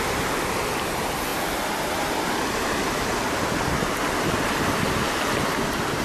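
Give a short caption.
Shallow surf washing in and out over a sandy beach: a steady rushing of water, with wind on the microphone.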